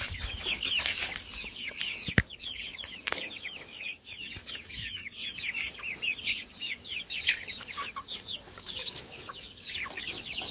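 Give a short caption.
A flock of young chickens peeping and cheeping without pause, many short high calls overlapping.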